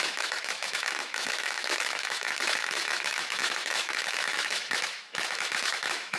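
A string of firecrackers going off on a performer's body: a rapid, dense run of sharp cracks that thins out into a few last pops and stops abruptly near the end.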